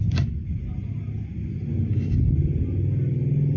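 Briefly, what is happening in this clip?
A few sharp clicks and knocks from handling a cordless mini circular saw as its bevel angle is set and the saw is lifted, over a steady low rumble. The saw's motor is not running.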